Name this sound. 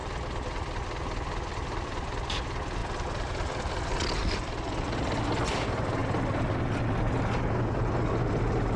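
tractor engine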